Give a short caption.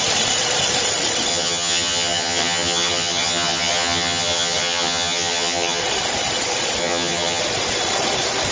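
Horizontal band sawmill blade cutting lengthwise through a large timber beam.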